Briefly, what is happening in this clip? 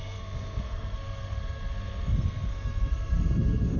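Distant electric RC P-51D warbird in flight: a steady whine from its brushless motor and propeller.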